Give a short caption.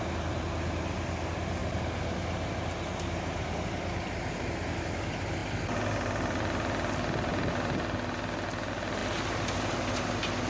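Beyer mobile tracked sand screening plant running, its diesel engine droning steadily with the rattle of the vibrating screen and conveyors, as an excavator feeds sand into the hopper.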